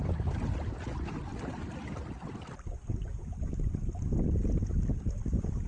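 Wind buffeting the microphone aboard a small sailing skiff, a gusting low rumble, with water washing along the hull. The sound changes abruptly about two and a half seconds in, after which a faint steady high tone runs under it.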